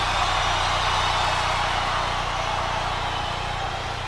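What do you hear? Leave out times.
Large arena crowd cheering, a steady roar that slowly dies down, over a low steady hum from the stage sound system.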